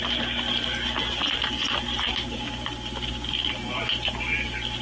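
Twelve-day-old Rhodesian Ridgeback puppies suckling from their mother: scattered wet smacking clicks, a few sharper ones about two seconds in and near four seconds, over a steady low hum.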